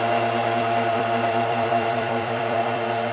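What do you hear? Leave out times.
Stick blender motor running steadily with a whine.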